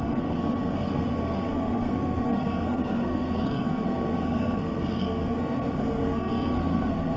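Steady low rumble with a constant thin electrical tone from the nest-camera microphone's background, with faint short high bird chirps about once a second.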